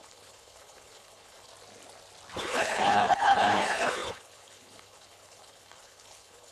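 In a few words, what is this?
water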